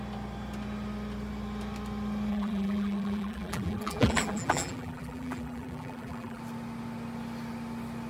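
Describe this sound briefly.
Flatbed tow truck's engine running steadily, its pitch shifting slightly a couple of times.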